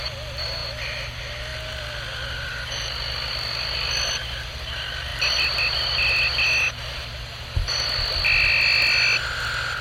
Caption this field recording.
Shortwave reception. Recorded Nov 2001 Wendover, UT in the CLUI residency support unit during my first of many trips to this terminal landscape, on the fringe of the edge of the known world.